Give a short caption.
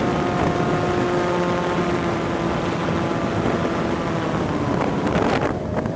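Electric propulsion of a Volantex Ranger 757-3 RC plane, a 3715 brushless outrunner motor turning a 1060 propeller, whining, its pitch stepping up and down several times as the throttle is worked on a landing approach. Strong wind buffets the onboard microphone.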